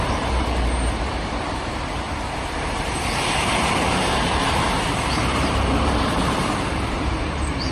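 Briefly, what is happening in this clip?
Distant road traffic.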